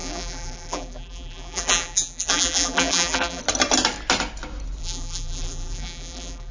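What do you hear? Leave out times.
A hand scraping and scooping jaggery-coated puffed rice in a steel kadhai, with bangles jingling against the pan.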